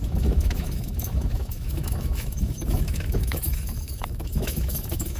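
Minivan driving slowly over a rough gravel track, heard from inside the cabin: a steady low rumble from tyres and body, scattered with rattles and clicks as it bumps over the stones.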